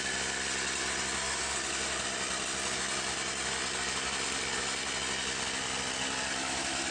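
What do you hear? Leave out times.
Two-stroke gas-powered concrete cut-off saw idling steadily.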